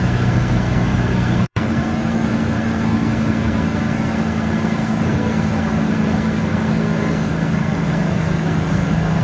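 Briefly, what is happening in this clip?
On board an SA139 diesel railcar: the engine drones steadily with a low hum under the running noise as the train comes into a station.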